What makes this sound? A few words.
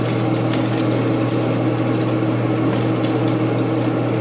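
kitchen noise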